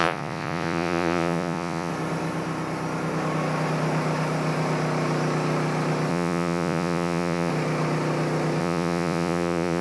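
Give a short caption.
Engine of a Wood-Mizer LT15 portable bandsaw mill idling steadily.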